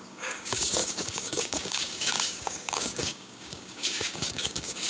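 Handling noise from a handheld camera: fingers rubbing and tapping on it close to its microphone, making an irregular run of clicks and rustles that starts about half a second in.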